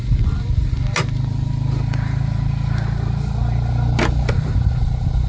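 Metal spoon clinking sharply twice against the pot and plate while cooked rice is scooped out, once about a second in and again about three seconds later, over a steady low rumble.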